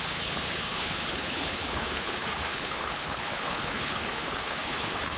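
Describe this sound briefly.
Heavy rain pouring steadily onto a wet road, with the low rumble of passing traffic (auto-rickshaws, motorbikes and cars) driving through the water.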